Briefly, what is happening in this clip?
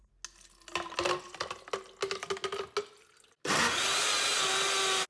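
Ice cubes clatter as iced coffee is tipped into a blender jug.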